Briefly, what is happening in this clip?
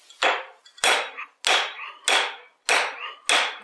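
Hammer blows driving a drift through the eye of a forged axe head, metal on metal with a short ring after each strike.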